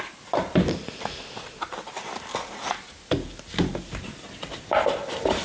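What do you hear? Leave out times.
Hands opening a cardboard trading-card box and handling football cards in hard plastic holders: scattered rustles, light clicks and taps.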